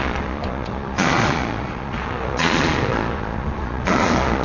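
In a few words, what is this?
mitre saw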